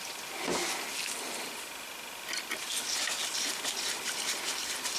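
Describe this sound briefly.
Small screwdriver driving tiny screws into a scale-model car's body panel: faint, quick scratchy clicking as the screw turns.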